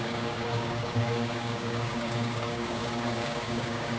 vír u stavidla odkaliště v bývalých Počeradech, dnes ČEZ elektrárna.nahráno na Zoom H2N u odvětrávací roury.
Výškov, Czech Republic, 15 October 2016, 15:12